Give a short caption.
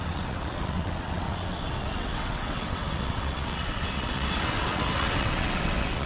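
Steady street traffic, vehicles rumbling past, with brief high-pitched tones now and then.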